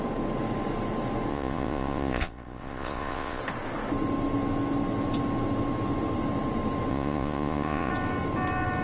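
Combine harvester engine running steadily, heard from inside the cab. A sharp click with a brief dip comes about two and a half seconds in, after which a steady hum carries on, and near the end a cab warning beep sounds twice.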